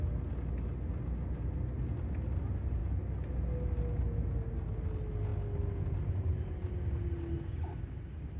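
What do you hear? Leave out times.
Car engine and road rumble heard from inside the cabin while driving.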